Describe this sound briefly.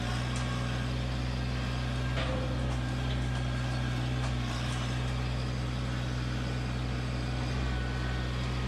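Kubota LX2610 compact tractor's three-cylinder diesel engine running steadily while its front loader works gravel.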